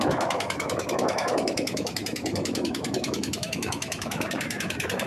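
Motorboat engine running steadily, with a fast, even clatter of about ten beats a second over a low rumble.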